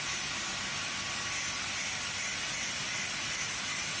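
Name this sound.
hiss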